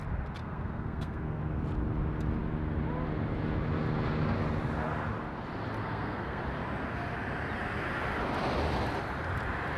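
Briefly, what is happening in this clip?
Diesel locomotive engine running with a steady low drone.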